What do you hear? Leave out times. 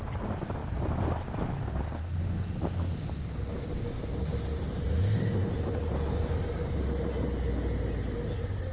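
Motorcycle engine running while riding, its low note stepping up and down as the rider works the throttle and gears, over steady wind and road rush.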